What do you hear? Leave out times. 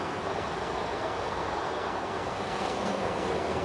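South Western Railway passenger train passing at speed, a loud steady rush of wheel and air noise.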